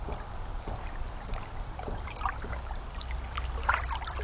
East Bay Park, Traverse City, MI, USA - Freezing Ripples in February
Thursday afternoon on a winter's day. Minor water movement heard, near shore, with most of bay otherwise frozen. Airplane headed to/from nearby airport heard. Stereo mic (Audio-Technica, AT-822), recorded via Sony MD (MZ-NF810, pre-amp) and Tascam DR-60DmkII.
4 February 2016, 14:55